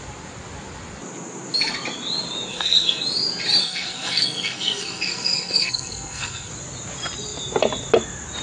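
Birds chirping and warbling over a steady high insect drone, with two sharp knocks close together near the end.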